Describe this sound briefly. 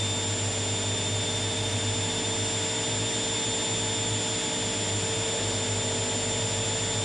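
Front-loading washing machine running with its drum turning: a loud, steady motor hum with a thin high-pitched whine over it, unchanging throughout.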